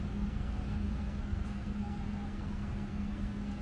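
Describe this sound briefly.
Steady electrical hum and low rumble inside a tram, heard while the tram stands still, with a few brief clicks and rattles.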